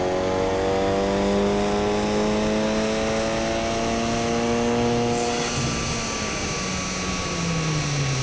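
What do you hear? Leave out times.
Volkswagen Golf VII GTI's turbocharged 2.0-litre four-cylinder breathing through an Armytrix full exhaust, run on a chassis dyno.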